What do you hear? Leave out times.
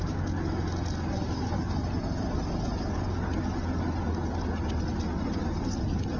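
Rental go-kart's small engine running steadily at low, even revs, heard from on board the kart.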